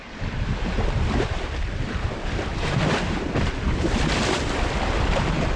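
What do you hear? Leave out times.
Wind buffeting the microphone over the rush and splash of open sea water.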